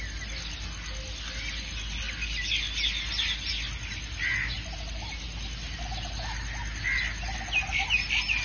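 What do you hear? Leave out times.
Birds calling and chirping, faint.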